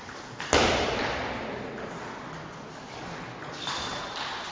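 Table tennis rally: the ball clicking off the bats and the table, with one loud sharp hit about half a second in that rings on through the large hall, and another hit near the end.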